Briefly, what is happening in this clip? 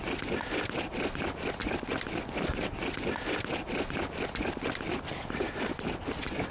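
Bow drill being worked at speed: a wooden spindle, spun back and forth by a cord bow, grinding into a birch chaga (tinder fungus) hearth to build up a coal by friction. The strokes come as a steady, even run of rasping scrapes.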